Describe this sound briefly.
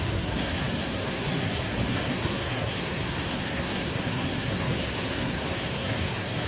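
Small creek waterfall pouring over a weir.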